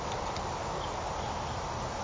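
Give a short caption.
Room tone: steady background hiss and low hum with a constant thin high-pitched whine, and a few faint ticks.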